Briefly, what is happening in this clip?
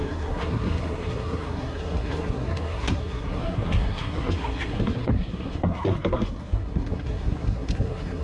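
Steady low rumble and wind noise aboard a fishing boat at sea, with a few sharp knocks.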